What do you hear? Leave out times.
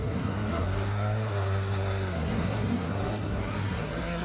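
Drag cars' engines revving hard at the starting line. The pitch climbs and drops several times and holds high for long stretches, with tire-spinning hiss as one car does a burnout.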